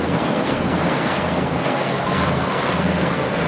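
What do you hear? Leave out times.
Wind buffeting the microphone over the wash of river water, with the low steady drone of a motor yacht's engines underneath.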